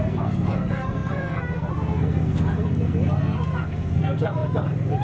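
Children shouting and chattering over the steady hum of the inflatable water slide's electric blower.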